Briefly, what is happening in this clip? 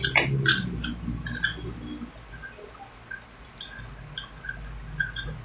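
Light metal clicks and taps as a nozzle is changed on the head of a Stanley hand riveter.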